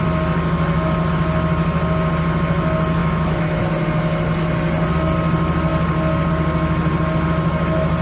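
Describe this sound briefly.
Soilmec R-312 piling rig's diesel engine running steadily at idle.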